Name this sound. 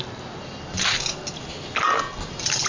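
water splashing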